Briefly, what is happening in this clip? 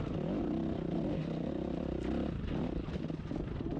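Dirt bike engine running on the trail, its revs rising and falling again and again, with scattered knocks and clatter.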